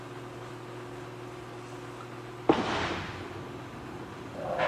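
Over a steady machine hum, a bowling ball crashes into the pins about halfway through: a sudden loud hit with a clattering tail that dies away over about a second.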